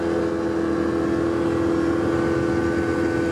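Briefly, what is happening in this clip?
Honda NSR250R (MC21) two-stroke V-twin on a dyno.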